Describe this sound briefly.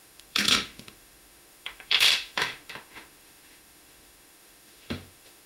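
Sharp clattering knocks of hard objects handled on a workbench.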